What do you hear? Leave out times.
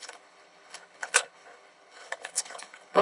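Pencil scratching on grey card as it is handled, with scattered sharp taps and knocks.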